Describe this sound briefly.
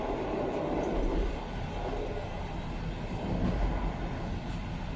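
Passenger train running at speed, heard from inside a carriage by the door: a steady rushing rumble of wheels on rail, with a few faint ticks.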